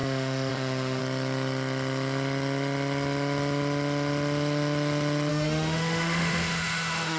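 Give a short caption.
Portable fire pump's engine run at full throttle.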